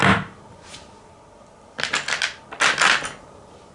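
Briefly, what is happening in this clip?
Plastic K'nex rods and connectors being handled and snapped together: irregular clicks and short bursts of clattering.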